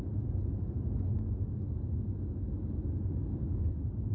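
Steady low rumble of a car driving on a wet road, heard from inside the cabin: engine and tyre noise with faint scattered ticks of rain on the windscreen.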